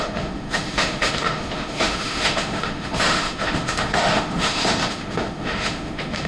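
A brown paper mailer envelope being handled and torn open by hand: irregular crinkles and short rips of paper, the sharpest about three and a half seconds in.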